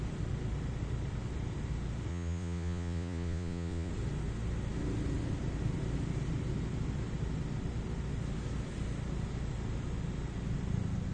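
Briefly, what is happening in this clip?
Idling traffic.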